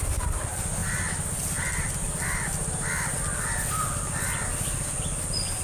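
A bird calling: a run of about eight short calls, roughly two a second, over a steady low rumble.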